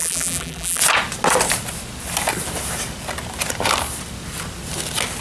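Rustling and brief scrapes of a cardboard Blu-ray box set being handled and its panels opened, in a series of short separate sounds.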